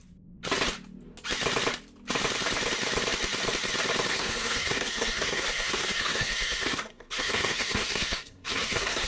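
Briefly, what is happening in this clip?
Automatic pellet gun loaded with metal BBs firing full-auto: three short bursts.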